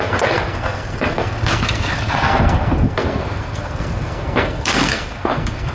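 Gunfire at a shooting range: a dozen or so sharp shots at irregular intervals, none standing far above the rest, over a steady low rumble.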